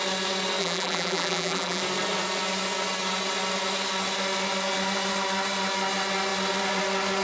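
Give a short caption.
Four O.S. 46 LA two-stroke glow model-aircraft engines running together, being run in.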